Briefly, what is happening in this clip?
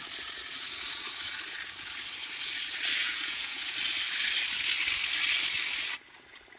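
Circular table saw blade ripping a wooden board lengthwise.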